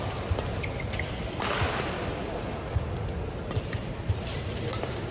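Badminton rally: sharp cracks of rackets striking the shuttlecock, three clear hits about a second and a half apart, the loudest about a second in, over a low arena murmur.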